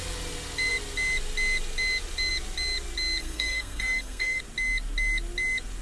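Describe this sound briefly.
A few clicks.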